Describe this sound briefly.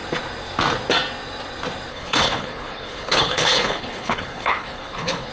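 Metal dough scraper knocking on a floured board and dough pieces dropped into the metal pan of a bench scale as dough is divided and weighed: irregular sharp knocks and clatters, some in quick clusters.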